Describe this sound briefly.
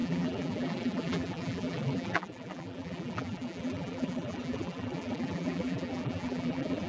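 Cessna 172's four-cylinder piston engine running at low power, heard inside the cockpit during the landing rollout and turn-off, with the propeller turning.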